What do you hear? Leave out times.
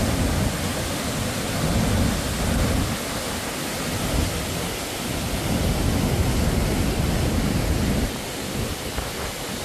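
High Force waterfall in heavy flow: a loud, steady rush of falling water, with a low rumble of wind buffeting the microphone that swells and fades.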